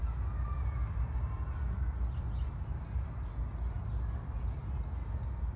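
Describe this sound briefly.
Steady high-pitched insect chorus over a low rumble.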